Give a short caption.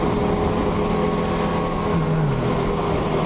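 Two-stroke snowmobile engine running at speed under a loud rush of wind and track noise.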